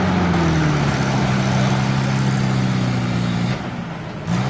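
Nissan 4x4 engine revving hard and held at high revs under load as it pulls on a tow strap in the mud. The revs ease off about three-quarters of the way through and then pick up again near the end.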